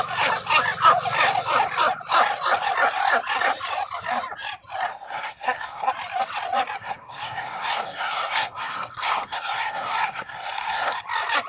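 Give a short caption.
Farm poultry calling in a dense chorus of short clucks and calls, with many short clicks among them.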